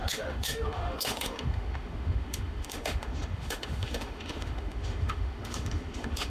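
Hard plastic blister pack of a diecast model car clicking and crackling as it is pried and cut open from the back with a utility knife: a run of irregular sharp clicks.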